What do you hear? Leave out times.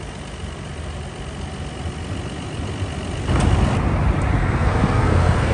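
Nissan Skyline GT-R V-spec's twin-turbo RB26DETT straight-six idling steadily through a NISMO NE-1 exhaust, with no revving.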